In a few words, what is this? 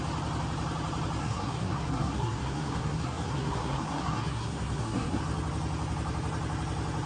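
engine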